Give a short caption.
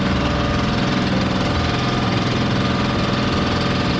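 Small boat engine running loudly and steadily at a constant speed.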